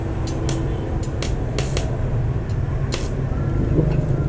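Light metallic clicks and scrapes as a welding rod is handled in a stick welder's electrode holder just before the arc is struck, over a steady low hum.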